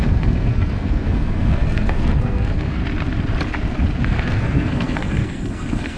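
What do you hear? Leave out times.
Wind buffeting the microphone in a heavy, uneven rumble, with scattered small clicks and rattles over it.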